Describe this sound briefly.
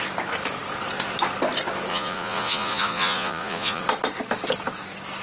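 Chopsticks clicking and tapping against ceramic bowls during a meal, many small sharp clicks at an uneven pace, with crickets chirping steadily behind.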